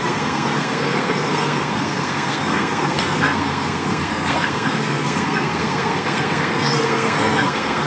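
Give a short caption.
Metal shaping machine running, its cutting tool working the tooth gaps of a large steel gear.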